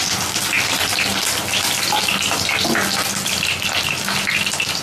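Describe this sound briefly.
Battered jute-leaf fritters sizzling and crackling in hot oil in a non-stick wok. A spatula turning them in the pan adds scrapes and scattered taps.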